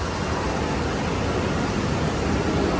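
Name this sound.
jet aircraft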